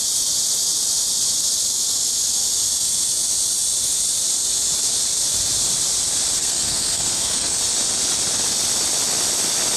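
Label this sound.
rain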